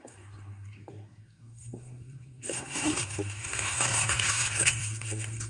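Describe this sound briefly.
A gum wrapper being handled and crinkled.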